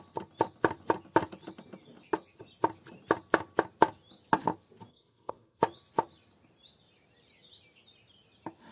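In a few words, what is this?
knife chopping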